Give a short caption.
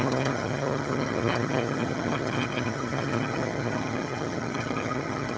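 Garden-scale model streetcar's small electric motor and gearing running steadily, with a faint whine that drifts slightly in pitch and the wheels rolling on the track, heard from on board the car.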